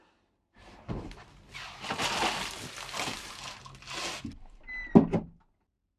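A loud burst of rushing noise mixed with scuffling knocks, lasting about four seconds and ending in a heavy thump, after which it cuts off suddenly.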